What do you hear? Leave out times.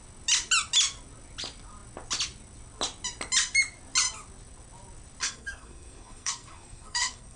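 Squeaker in a stuffingless plush dog toy squeaking over and over in quick, irregular runs as a Jack Russell terrier chews and shakes it.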